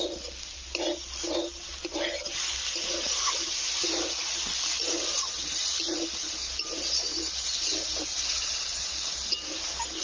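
Metal spatula scraping and stirring diced potatoes in a metal kadai. From about two and a half seconds in, water poured into the hot pan hisses and sizzles, with the stirring going on.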